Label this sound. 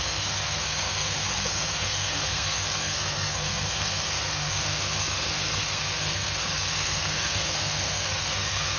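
background noise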